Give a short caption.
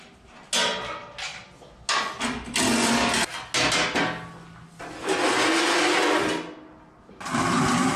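Mechanic's tool work under a car: irregular metallic clanks and knocks.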